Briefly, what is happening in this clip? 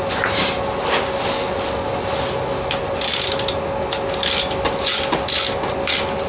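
Clusters of short, sharp mechanical clicks and scraping strokes from hand tools working on the ATV's wiring, over a steady hum.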